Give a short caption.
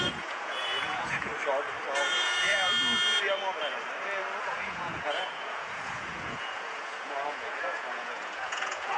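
Road traffic beside an open ground.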